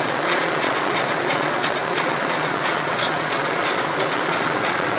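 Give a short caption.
Cabletool 22W cable-tool drill rig running, a loud steady engine and machinery clatter.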